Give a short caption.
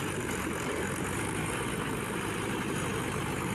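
Swaraj 843 XM tractor's three-cylinder diesel engine running steadily under heavy load as it drags a loaded sand trolley out of soft wet sand, the load heavy enough to lift the tractor's front wheels.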